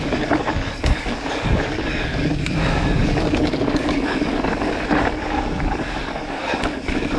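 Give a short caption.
Mountain bike rolling along a dry dirt trail: tyres crunching over the dirt, with rattles and sharp knocks from the bike over bumps and a rumble of wind on the microphone that swells and fades.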